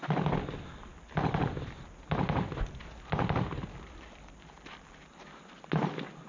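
Rifle shots from other shooters on the range, about a dozen sharp reports in pairs and small clusters, each with a short echo.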